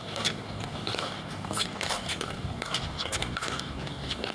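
Pickleball rally: solid paddles striking a hard plastic pickleball in a quick volley exchange at the net, a run of sharp pops at irregular intervals. Footsteps and shoe scuffs on the hard court come in between the hits.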